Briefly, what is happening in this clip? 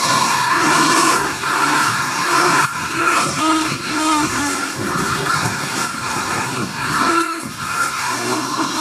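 Brush cutter's small petrol engine running, its pitch sagging and recovering several times as the cutting head bites into the weeds.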